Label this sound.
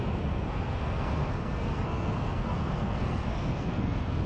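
car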